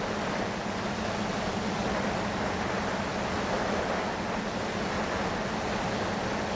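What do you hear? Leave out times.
FPV drone's electric motors and propellers humming at a steady pitch, picked up by its onboard camera, under a constant rush of wind noise on the microphone.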